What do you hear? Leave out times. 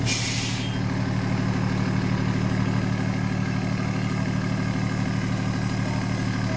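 Fire engine's diesel engine idling steadily.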